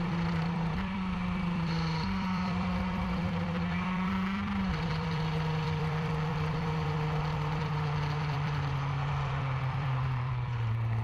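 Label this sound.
kart engine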